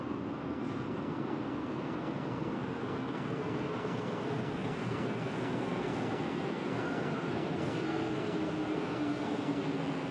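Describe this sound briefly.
Santiago Metro NS93 rubber-tyred train running past along an underground station platform.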